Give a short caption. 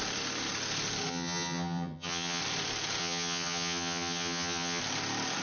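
Milwaukee M18 FIW2F12 cordless impact wrench hammering a 4x90 mm wood screw into a timber beam, its rapid impacts running loud and continuous.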